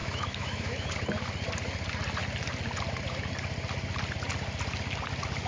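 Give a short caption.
A small engine running steadily with an even low throb, likely a pond pump or a small boat motor.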